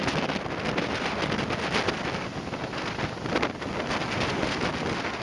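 Strong hurricane wind gusting and buffeting the microphone, over the steady noise of heavy storm surf breaking on the beach.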